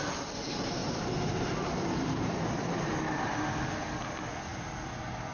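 A train running on the rails: a steady noise of wheels on rail that slowly fades.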